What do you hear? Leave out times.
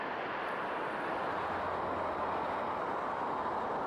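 Boeing 737-800 jet engines (CFM56-7B turbofans) running on the airfield: a loud, steady jet noise.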